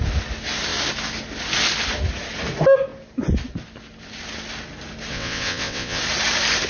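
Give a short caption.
Bubble wrap crinkling and rustling in irregular bursts as it is pulled off a lightsaber hilt.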